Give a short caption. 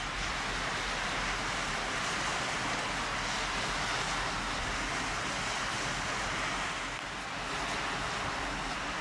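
Wind buffeting the microphone with a steady low rumble, over a constant hiss of wind and choppy river water.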